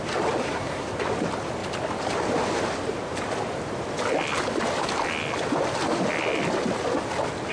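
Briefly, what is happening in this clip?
Shallow river water running steadily.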